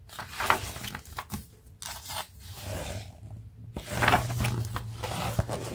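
Pages of a hardcover picture book being turned and handled: several short, irregular papery rustles and crinkles.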